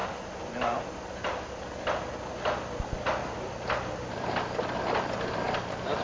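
Thornson inertial propulsion drive running, its mechanism knocking in a steady rhythm of about three clacks every two seconds over a low steady hum.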